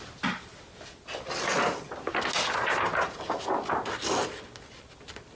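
Rummaging for a small tool: objects knocking, scraping and rustling against each other, with a few sharp clicks, the sharpest about two seconds in, dying away near the end.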